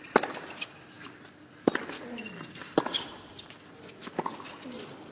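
Tennis rally on a hard court: a ball struck back and forth by racquets, five sharp pops about every second and a half, over a hushed arena.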